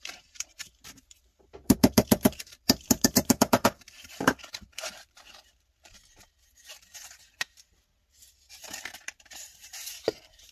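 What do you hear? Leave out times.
Sandpaper and thumbtacks being handled on a wooden block: quiet rustles and taps.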